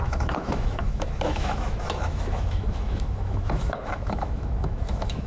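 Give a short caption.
Plastic interior trim clips clicking and snapping at irregular moments as a plastic pry tool works a car's pillar trim panel loose. A steady low rumble runs underneath.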